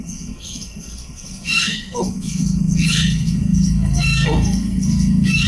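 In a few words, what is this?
parrot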